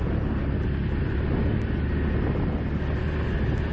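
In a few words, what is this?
ATV engine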